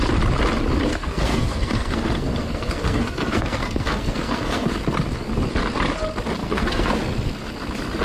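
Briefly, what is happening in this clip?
Santa Cruz Nomad mountain bike descending a wet dirt singletrack: tyres rolling over mud and roots, with a steady run of knocks and rattles from the bike.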